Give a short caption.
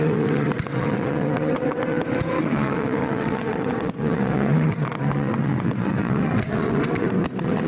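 GT race cars' engines accelerating past, their pitch climbing and stepping down at each gear change, one car after another. A dense run of fireworks bangs and crackles goes on throughout.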